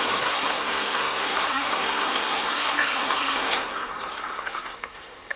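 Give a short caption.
Rinse water rushing into a Bosch Logixx WAS32461 front-loading washing machine during the first rinse of a cottons cycle, with a sudsy drum.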